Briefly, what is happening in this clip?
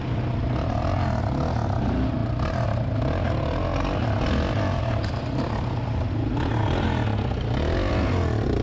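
Yamaha Raptor 700R ATV's single-cylinder engine with an aftermarket Monster exhaust, running under load on a dirt trail.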